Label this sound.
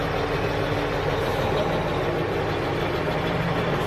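toy truck motor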